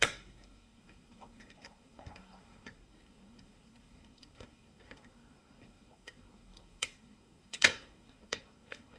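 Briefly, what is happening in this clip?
Metal lock pick and tension wrench clicking in the keyway of a brass Yale pin-tumbler cylinder: irregular small ticks with a few sharp, much louder snaps. The pins are being worked again after a lost false set, trying to set them back.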